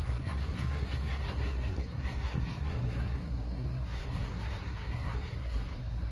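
Bristle brush scrubbing a wet, soapy tyre and wheel in quick back-and-forth strokes, with short pauses about three and a half and five and a half seconds in, over a steady low hum.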